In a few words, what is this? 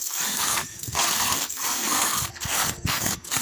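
trowel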